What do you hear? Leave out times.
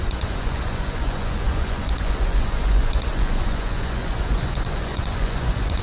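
Computer mouse clicks.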